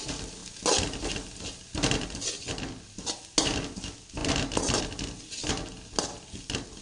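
Metal spatula stirring and tossing chopped spring onion greens in a metal kadai, with repeated scrapes and clinks against the pan about once a second.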